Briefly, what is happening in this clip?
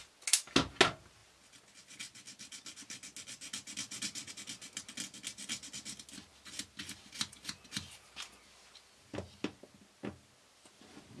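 Wire strippers snapping on a cable core, a few sharp clicks.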